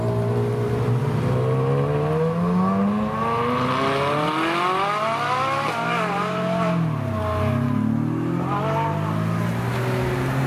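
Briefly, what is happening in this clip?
Several Ferrari sports cars accelerate away one after another, their engines revving up through the gears. The pitch climbs and drops back at each shift, over and over.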